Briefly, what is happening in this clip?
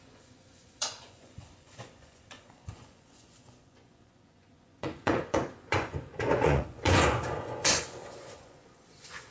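Oven door being fitted back onto its hinges: a few light clicks.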